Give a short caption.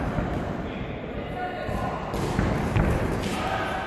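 Boxing sparring: dull thuds of gloved punches landing and footsteps shuffling and stamping on the ring canvas.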